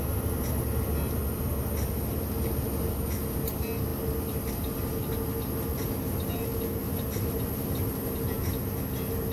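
Steady drone of a Mack Titan 525 hp truck's diesel engine and road rumble, heard inside the cab while cruising at an even speed.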